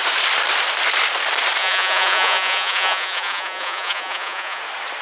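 Dry leaves and brush rustling in uneven surges as someone pushes through undergrowth on foot, with one sharp snap about a second in; it settles to a faint hiss for the last couple of seconds.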